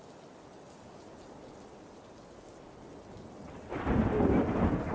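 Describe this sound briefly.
Steady hiss of rain on a stormy beach.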